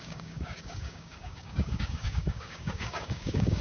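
A dog panting close to the microphone, the breaths growing louder near the end.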